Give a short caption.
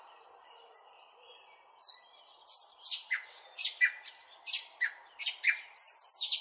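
Small birds chirping and calling in quick runs of short, high notes with brief pauses between them.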